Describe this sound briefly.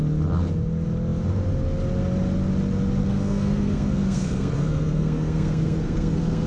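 2019 Ford Mustang EcoBoost's turbocharged 2.3-litre four-cylinder accelerating through the gears, heard from inside the cabin.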